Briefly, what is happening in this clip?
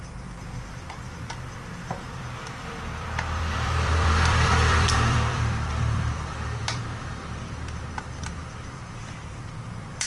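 Sharp plastic clicks and snaps as the clips of a Micromax Q352 phone's plastic housing are pried open with a tool, about half a dozen separate clicks, one of them a quick double.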